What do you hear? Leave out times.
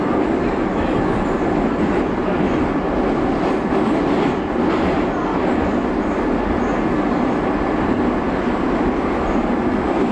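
Moscow Metro train running through the tunnel between stations, heard from inside the passenger car: a loud, steady rumble of wheels and running gear on the rails, with a few faint clicks.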